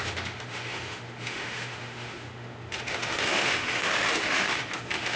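Clear plastic packaging bag crinkling and rustling as an artificial rose garland with fabric leaves is pulled out of it. The sound comes in two spells, the second, from about two and a half seconds in, the louder.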